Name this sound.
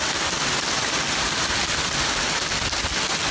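rain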